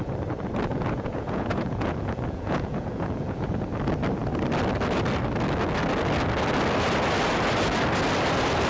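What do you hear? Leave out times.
Wind rushing over the microphone together with the running noise of a passenger train, heard from an open carriage window at speed.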